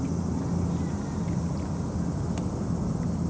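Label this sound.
ambient noise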